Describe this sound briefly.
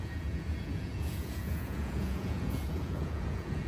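Freight cars of a long manifest train rolling past: a steady rumble of steel wheels on rail, with faint wheel squeal above it.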